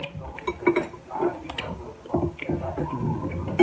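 Close-up eating sounds of deep-fried fish: chewing with irregular small clicks and taps of a fork against a plate.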